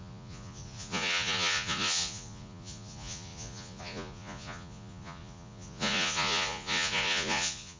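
A dog's front claws scratching rapidly on a sandpaper nail board in two bouts of quick raspy strokes, a short one about a second in and a longer one near the end.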